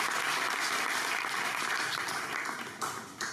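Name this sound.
applause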